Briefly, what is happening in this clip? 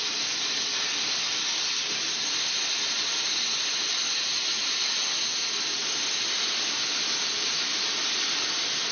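Plasma cutter cutting through metal plate.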